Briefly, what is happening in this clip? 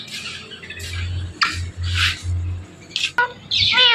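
Indian ringneck parakeets calling. A quick run of short chirps opens it.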